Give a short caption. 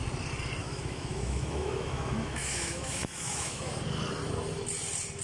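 Street traffic.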